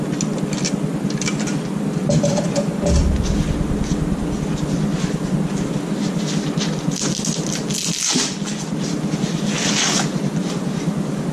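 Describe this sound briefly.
Rolled webbing tow strap being handled and turned over in the hands: scattered rustles, scrapes and clicks.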